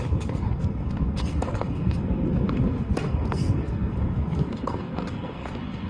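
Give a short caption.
Tennis ball struck by rackets in a singles rally on a hard court.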